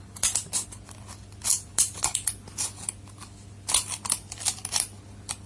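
Scissors snipping through an empty medicine blister strip of foil and plastic: a string of short, sharp cuts at uneven intervals, the loudest about three and a half seconds in.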